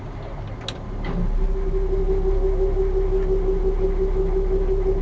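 Small river ferry's engine picking up: about one and a half seconds in, a low rumble and a steady whine rise and then hold, after a brief click.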